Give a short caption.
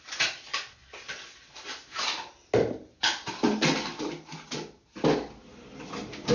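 Toiletries being handled and set down on a bathroom counter: a run of short knocks, rustles and clatter.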